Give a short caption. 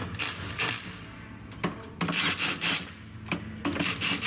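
Cordless impact driver hammering in short rattling bursts, one after another, as it runs the valve body bolts into the transmission case.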